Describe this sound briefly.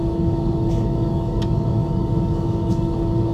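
Airbus A320's CFM56 turbofan engines idling, heard inside the cabin while the airliner holds still on the ground waiting for takeoff: a steady hum with one constant strong tone over a low rumble.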